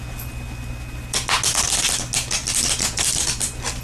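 A deck of tarot cards being shuffled by hand: a quick, dense run of card flicks and snaps starts about one and a half seconds in and lasts about two seconds.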